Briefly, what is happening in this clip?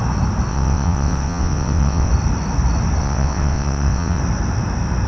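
Insects calling.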